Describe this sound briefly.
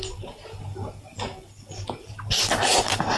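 Handling noise.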